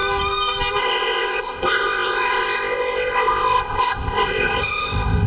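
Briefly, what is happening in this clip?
Many car horns honking at once, several held and overlapping tones at different pitches sounding without a break, as a line of cars drives past.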